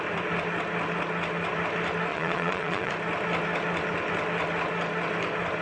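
Monghui mini electric sewing machine running steadily, driven by its foot pedal and stitching through a piece of cloth: a steady motor hum with a fast, even clatter of the needle.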